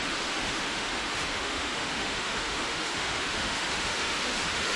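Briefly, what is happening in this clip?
Steady rush of falling water from a small forest waterfall.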